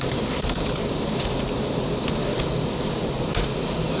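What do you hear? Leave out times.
Computer keyboard typing: scattered key clicks.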